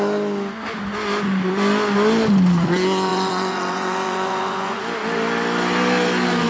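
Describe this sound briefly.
Honda Civic VTi rally car's 1.6-litre VTEC four-cylinder engine revving hard on a stage, its pitch repeatedly climbing and dropping with gear changes and lifts, over several passes.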